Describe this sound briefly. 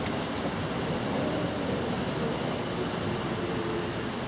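Steady low rumbling background noise with no breaks.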